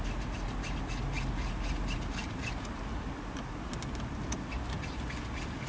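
Scattered small clicks, scrapes and brief squeaks of a screwdriver working on the gear lever's plastic and metal parts under the leather gaiter, over a steady low rumble.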